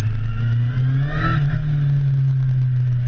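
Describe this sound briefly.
Motorcycle engine heard from the rider's seat while riding, with a strong low rumble of wind and road.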